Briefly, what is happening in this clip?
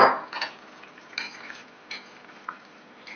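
Chopsticks knocking and clinking against a black clay pot while stirring chunks of stew. There are a few sharp clinks.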